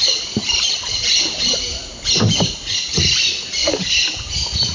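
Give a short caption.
Wooden paddles dipping and splashing and knocking against the side of a wooden dugout canoe, stroke after stroke.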